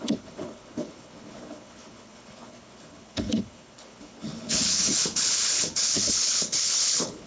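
Airbrush hissing compressed air in four short bursts, starting about four seconds in, as its trigger is pressed and released. Before that, a few light clicks and knocks from handling the airbrush, with a sharper click just before the bursts.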